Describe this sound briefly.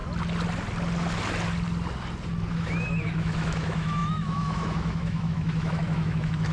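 Surf washing on the beach.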